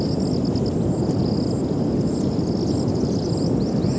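Open-field ambience: insects chirping in high, repeated trills that come and go, over a steady low rumble.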